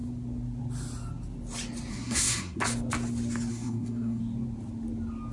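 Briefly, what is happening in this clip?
Paper sliding and rustling on a sketchbook as a worksheet is turned and a steel ruler is repositioned.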